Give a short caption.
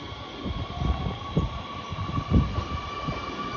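Nishitetsu 7000 series electric train pulling out of the station, giving a steady electrical whine as it accelerates over a low rumble of wheels on rail, with a few low thuds.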